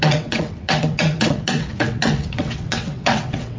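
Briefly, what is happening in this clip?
Wooden chopsticks clicking rapidly against a dish while mixing marinated raw meat.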